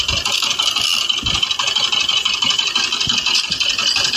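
Fishing boat's small inboard engine idling with a steady, fast rattle.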